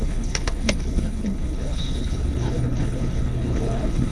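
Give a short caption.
Car engine heard from inside the cabin, a steady low drone.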